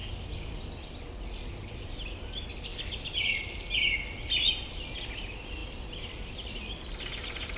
Oak Island, Sauvie Island OR, USA - Oregon White Oak Savanna, Sauvie Island
Dusk recording of an Oregon White Oak Stand on Sauvie Island. Recording at the edge of where a Roemer's fescue meadow meets a denser stand of oaks. Evening wind rustles oak leaves. Black-headed Grosbeak, Bewick's Wren sing, Woodpecker (Northern Flicker?) drums.
Recording using Jecklin Disk with Schoeps MK2 omni capsules into a Nagra Seven recorder.